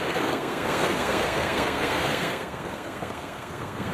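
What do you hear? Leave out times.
Strong gusty wind blowing across the microphone.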